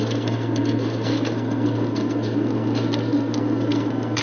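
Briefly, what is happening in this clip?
Frozen pepper and onion pieces being handled and set down on a mesh-lined dehydrator tray.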